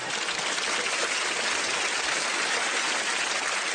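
Studio audience applauding, steady clapping.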